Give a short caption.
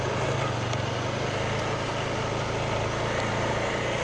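Honda Rubicon 520 ATV's single-cylinder engine running steadily under way on a dirt trail, with a steady rush of wind and track noise over it.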